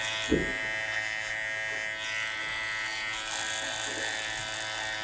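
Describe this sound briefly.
Cordless electric hair clippers running with a steady motor hum, the blade buzzing as it cuts close hair around the shaved design lines.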